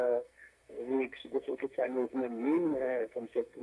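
Speech only: a voice talking in a radio broadcast, with a short pause about half a second in.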